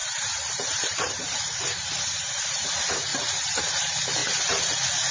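Diced potatoes, cauliflower, onion and tomato sizzling in hot oil in a wok as a wooden spatula stirs them, with a few faint scrapes of the spatula against the pan over a steady frying hiss.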